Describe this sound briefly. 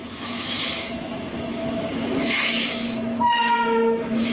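Passenger train hauled by a WAG-9 electric locomotive rolling in along the platform as it slows.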